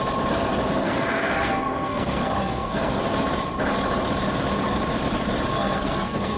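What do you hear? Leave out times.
Tobu 30000 series electric train moving slowly along the platform: a steady electric tone over rumbling running noise, with patches of high hiss.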